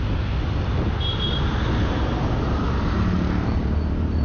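Steady wind and road rumble from a two-wheeler on the move, with its engine running underneath and tyres on wet road. Other traffic is around it, and a faint short high tone sounds about a second in.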